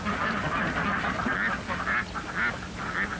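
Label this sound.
duck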